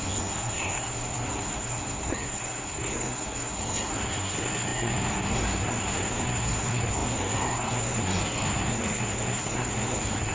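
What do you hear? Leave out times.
Steady high-pitched insect chorus, crickets or similar.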